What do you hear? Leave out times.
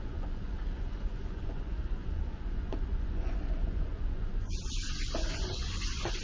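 A steady low rumble.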